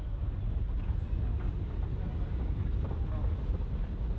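Airport concourse ambience: a steady low rumble with indistinct voices in the background.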